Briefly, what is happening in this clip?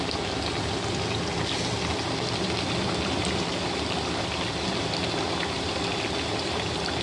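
Besan-battered potato tikkis (aloo tikki) deep-frying in hot oil: a steady sizzle and bubbling, with small pops here and there.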